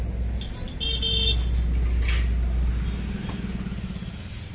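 A vehicle engine running with a steady low hum that dies away about two-thirds of the way through, and a brief high-pitched toot about a second in.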